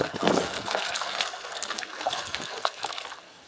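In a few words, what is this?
paddle splashing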